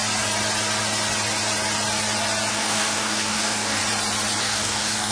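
Diesel tractor engines running hard and steady under load as two tractors strain against each other on a chain, a constant low drone with a dense hiss over it.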